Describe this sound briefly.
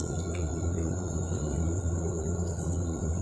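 Crickets trilling steadily in a high, continuous tone over a low steady background rumble, with scattered faint clicks and a few short chirps.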